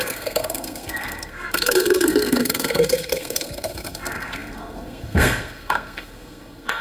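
Thick green smoothie poured from a blender jug into glass mason jars, in two pours, the pitch rising as the jar fills. Near the end come a thump and a few sharp clicks.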